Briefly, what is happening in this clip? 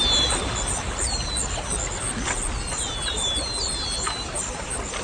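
Outdoor nature ambience: insects trill steadily in a high pulsing buzz while birds give many short downward chirps.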